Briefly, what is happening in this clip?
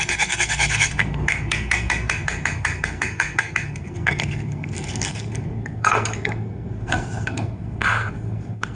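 Plastic toy fruits and vegetables handled and pulled apart at their hook-and-loop joins: bouts of ripping rasps made of rapid clicks, between separate knocks of hard plastic.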